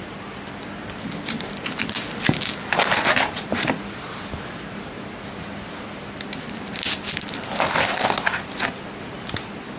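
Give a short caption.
Clear plastic sleeve pages of a ring binder being turned, crinkling and rustling in four short bursts with quiet pauses between.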